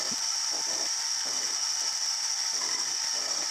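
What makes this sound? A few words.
milling machine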